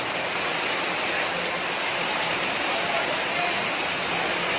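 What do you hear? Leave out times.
Floodwater rushing down a street, a steady loud rush of fast-flowing water. Faint voices of people come through now and then.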